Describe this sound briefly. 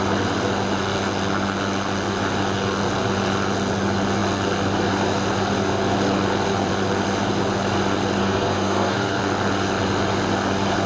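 1977 Hughes 369D (MD500) helicopter running steadily on the ground, its Allison 250 turboshaft engine and main rotor turning at a constant speed, with an unchanging mix of low tones and hiss.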